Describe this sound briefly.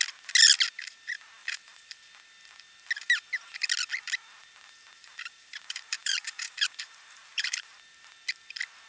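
Small plastic parts of an MP3 player, its circuit board and black plastic back case, being handled and fitted together.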